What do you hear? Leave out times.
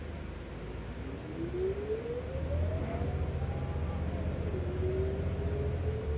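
Inside a New Flyer XD60 articulated city bus under way: a steady low rumble of engine and road.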